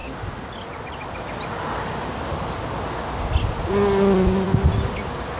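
A bee buzzing in flight, faint at first, then a clear steady buzz close to the microphone for about a second from around three and a half seconds in. Two brief knocks come near the end of the loud buzz.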